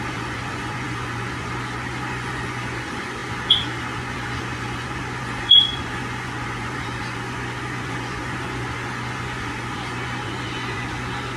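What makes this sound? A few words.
hum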